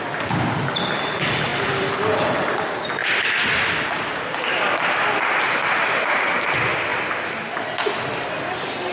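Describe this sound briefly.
Table tennis balls being hit at several tables at once: short, high clicks of ball on bat and table in irregular rallies that overlap one another.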